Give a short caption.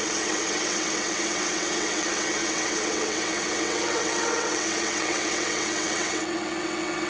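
Small metal lathe running and cutting a metal shaft.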